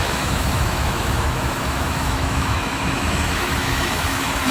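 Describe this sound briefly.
Align T-Rex 550 radio-controlled helicopter flying at a distance: a steady rotor and motor drone whose whine glides in pitch a couple of times as it manoeuvres.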